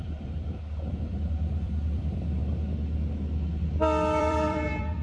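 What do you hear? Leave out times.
Diesel locomotive hauling a container freight train, coming closer and passing, its engine and wheels growing steadily louder.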